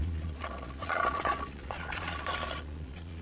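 A small lidded metal char-cloth container scraped and clattered as it is lifted out of a campfire, loudest about half a second in, over a steady low rumble and a few scattered clicks.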